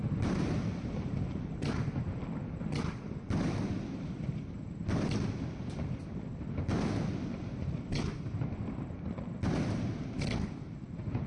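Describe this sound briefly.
Fireworks cake firing a long string of aerial shots.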